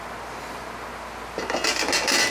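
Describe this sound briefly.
Metal bar clamp and wooden workpiece being handled on a wooden bench.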